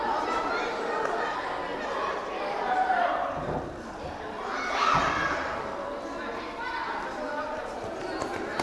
Plaça de Sant Felip Neri
Kids having freetime before lunch in a public square, famous for its historical influence. In this square, during the civil war, people was executed by firing squad.